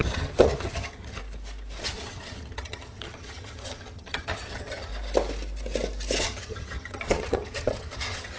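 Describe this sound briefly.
Thin tinned copper wire being wound by hand around the braid of a coax cable: scattered light scrapes and clicks of the wire.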